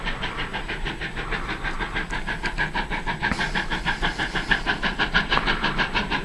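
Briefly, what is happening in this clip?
Two steam locomotives double-heading a passenger train, their exhaust chuffing steadily.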